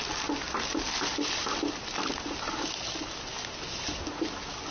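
Magnesium sulfate crystals pouring from a plastic bag into a plastic cup: a patter of small ticks, thickest in the first two seconds and thinning out after.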